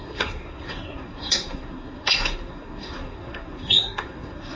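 A few scattered light clicks and ticks from the Thule Hullavator Pro's bolt, washer and track hardware as the bolt is hand-tightened into the track, with a brief high ping about four seconds in.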